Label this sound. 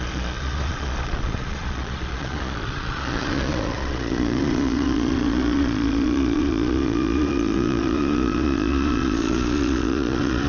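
motorbike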